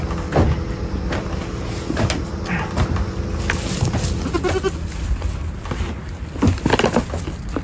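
Goat bleating, with scattered knocks and a cluster of louder knocks near the end as the goats jostle at a hay bucket.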